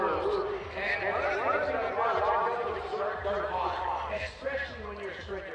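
Voices in the background speaking without clear words, softer than a close microphone voice.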